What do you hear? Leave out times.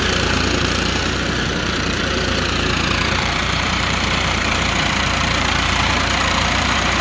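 John Deere tractor's diesel engine running steadily under load, pulling a two-bottom mouldboard plough through the soil.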